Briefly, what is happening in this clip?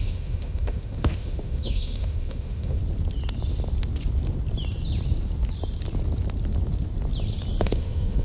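Wood fire burning with a steady low rumble and frequent small crackles, and three sharp, louder pops from the burning logs.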